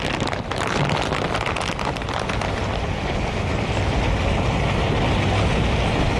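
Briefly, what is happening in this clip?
Tortellini in marinara sauce sizzling and crackling in a hot skillet, a steady hiss that builds slowly.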